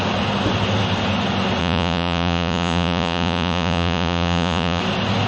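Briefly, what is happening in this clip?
A steady low hum over an even hiss, unchanging throughout, with no distinct events.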